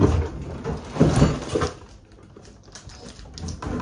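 A kitchen sink wrapped in plastic film being handled on a stone worktop: film rustling and the sink knocking against the surface. The louder knocks come in the first two seconds, followed by quieter rustling and handling.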